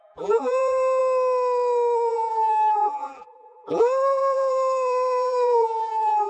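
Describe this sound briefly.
A dog howling.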